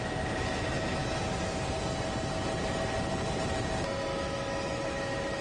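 Steady engine and airframe noise inside a small aircraft's cabin in flight, starting abruptly. The steady tones in it shift slightly about three and a half seconds in.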